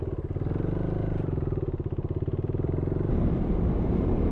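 KTM 390 Duke's single-cylinder engine pulling away and accelerating, with a fast, even beat of firing pulses. About three seconds in the sound turns rougher and a little louder.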